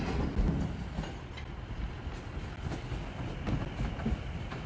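Garbage being emptied from a trash can into a dumpster: a continuous rattling rumble with many small clatters.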